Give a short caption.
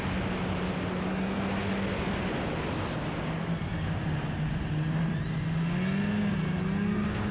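Snowmobile engine running steadily under way on the trail.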